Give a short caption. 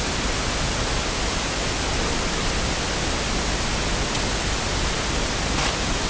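Steady hiss of background recording noise.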